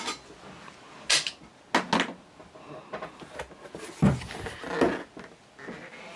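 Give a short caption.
A 45 mm rotary cutter blade rolling through fabric against the edge of an acrylic ruler on a cutting mat.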